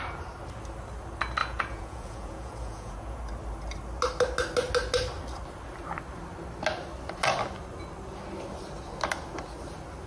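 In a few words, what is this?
blender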